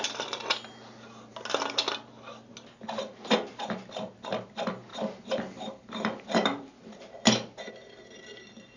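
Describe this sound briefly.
Metal clicks, clinks and scrapes of groove-joint pliers working the steel collar of a Kinetic Water Ram's air pump cylinder as it is unscrewed.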